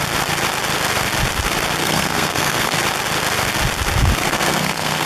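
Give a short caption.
Steady hiss of heavy rain.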